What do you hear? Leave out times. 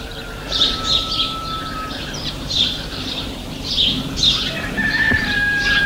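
Birdsong: small birds chirping in quick short calls throughout, with a couple of longer whistled notes.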